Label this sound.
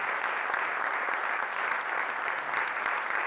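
applause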